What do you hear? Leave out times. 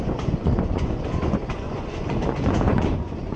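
Passenger train running along the line, heard from a carriage window: a steady rumble and rush of air with the clickety-clack of wheels over the rail joints.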